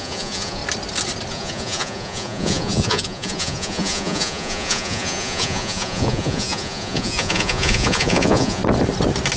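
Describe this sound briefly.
Metal wire being handled and dragged across a plywood tabletop: scattered clicks, jingles and scrapes.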